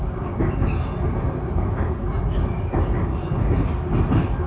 Sound effects > Vehicles
subway Train in Kiyv
recorded on Xaiomi 14 3:51 Open door
metro, station, subway, train, underground